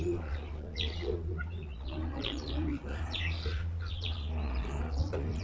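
Short, high chirps repeating irregularly, about every half-second to second, over a steady low hum.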